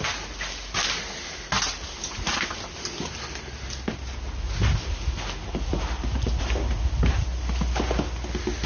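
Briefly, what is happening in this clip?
Footsteps crunching and scraping over debris and grit on a bare floor, in irregular steps.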